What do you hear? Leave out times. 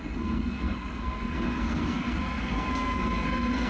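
An electric locomotive passes close by with a deep rumble and a steady, slightly falling electric whine.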